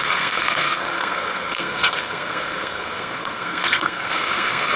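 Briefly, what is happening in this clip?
Handheld camera handling noise.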